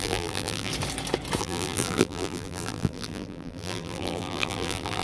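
Cardboard box of wrapped granola bars being opened and handled: a busy run of irregular crinkles, scrapes and clicks.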